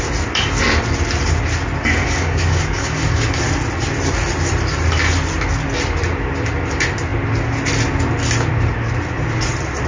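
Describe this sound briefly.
Small hard object being handled in gloved hands.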